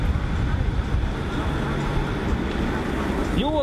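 Wind and road noise from a car driving with its window open, rushing steadily on the microphone. Near the end a voice calls out loudly in a few rising-and-falling shouts.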